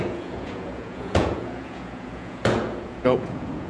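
Boxing gloves striking padded focus mitts in a jab drill: four sharp smacks, the first three spaced more than a second apart and the last following closely.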